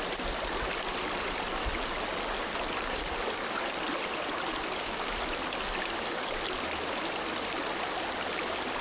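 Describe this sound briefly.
Shallow rocky mountain stream flowing over stones, a steady rush of water with small splashes and drips scattered through it.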